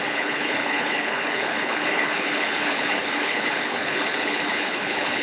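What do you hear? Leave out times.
Six-spindle CNC wood mortising machine running continuously, its spindles cutting mortises in wooden bed slats: a steady, dense machine noise with a constant low hum and a constant high whine.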